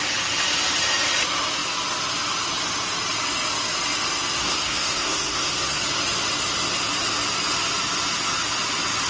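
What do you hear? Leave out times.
Large band sawmill cutting lengthwise through a jackfruit log, a steady hissing whine of blade through wood.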